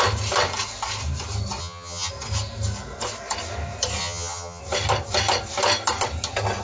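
Wooden spatula scraping through semolina roasting in ghee and knocking against the pan in quick stirring strokes, stirred fast and continuously so no lumps form. Sharp taps come in clusters at the start and again about five seconds in, with softer scraping between.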